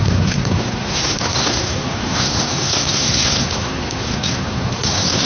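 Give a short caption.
Small stick-and-twig campfire burning, crackling with irregular sharp pops and a hiss that swells and fades.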